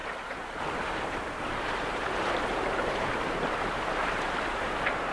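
Steady rush of sea water and wind heard from a sailing yacht under way, growing a little louder about half a second in.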